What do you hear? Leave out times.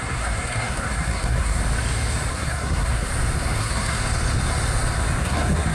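Diesel engines of Caterpillar hydraulic excavators running under load as they dig and load dirt into a dump truck.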